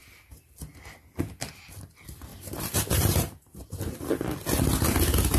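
Perforated tear strip being ripped open along a corrugated cardboard box by hand, in several pulls; the longest and loudest rip comes near the end.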